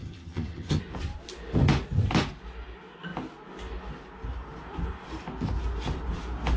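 Paintbrush dabbing and scrubbing polyester resin onto a boat's floor, with scattered clicks and knocks; the two loudest come half a second apart about two seconds in.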